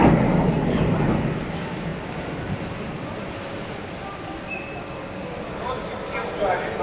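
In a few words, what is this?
splash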